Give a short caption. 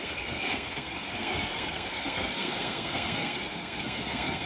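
Ground firework fountain (Thanigai Cocktail 5-in-1 fountain) spraying sparks with a steady hiss.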